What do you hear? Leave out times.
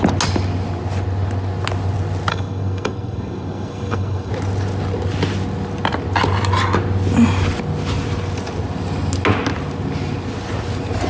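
Handling sounds from a metal bus electrical plug and multimeter test leads being picked up and set down.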